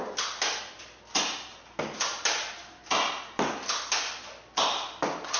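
Nerf N-Strike Maverick REV-6 spring-powered blaster being cocked and fired over and over: a string of sharp plastic clacks and snaps as the rear priming slide is worked and each dart is shot.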